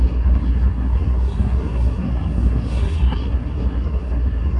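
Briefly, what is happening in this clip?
Commuter train led by an EMD F59PH diesel locomotive pulling into the station, a steady low rumble of engine and wheels.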